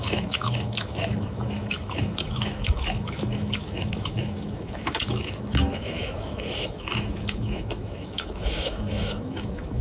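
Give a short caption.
Close-up sounds of a person chewing and eating rice and vegetable curry by hand, with many small wet mouth clicks and a few sharper clicks.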